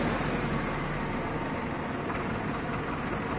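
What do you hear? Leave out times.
An engine runs steadily with a strong low hum.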